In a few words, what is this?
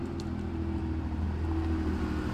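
car engine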